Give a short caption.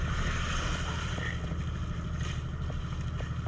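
Fishing boat's engine running steadily under way, with wind and water rushing past.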